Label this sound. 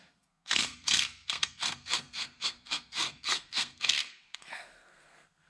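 hand tool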